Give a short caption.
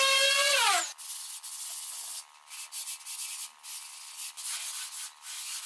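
Sanding a pine tabletop: first loud, scratchy rubbing strokes.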